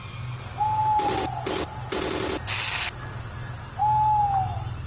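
An owl hooting twice, each hoot a single slightly falling note, about three seconds apart. Between the hoots come several short harsh bursts of noise, over a low steady hum.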